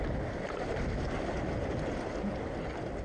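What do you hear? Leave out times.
Small waves sloshing and washing against jetty rocks.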